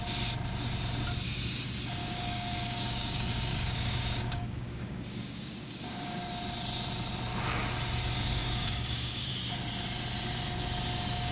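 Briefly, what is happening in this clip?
Airbrush spraying paint: a steady hiss of air and paint that cuts out briefly several times as the trigger is let off, over a continuous low hum and a thin whistling tone that comes and goes.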